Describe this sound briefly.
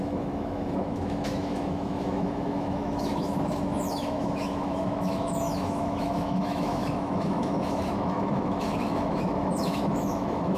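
Singapore MRT train running on the line, heard from on board.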